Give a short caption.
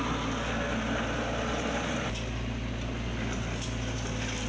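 Mini excavator's engine running steadily under load while its hydraulic Kusakargon brush-mulcher head spins and shreds tangled vines and branches.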